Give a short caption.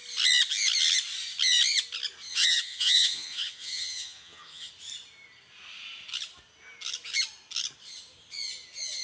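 Sun conure giving loud, harsh squawks in repeated clusters of quick notes, with short pauses between them.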